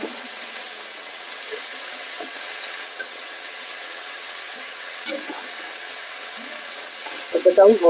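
Pumpkin stems, potato and brinjal stir-fried in oil in a metal kadai: a steady sizzle, with a metal spatula scraping and clicking against the pan and one sharp click about five seconds in. Near the end comes a short, louder burst with a pitched edge.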